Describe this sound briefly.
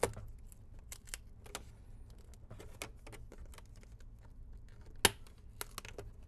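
Flat metal prying tool clicking and scraping against a plastic laptop screen bezel as the bezel is pried loose from its double-sided adhesive tape: irregular sharp clicks.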